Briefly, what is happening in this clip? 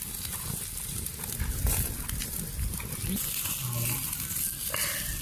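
Open wood fire crackling and hissing under fish and chicken grilling on a wire grate, with a couple of sharp pops.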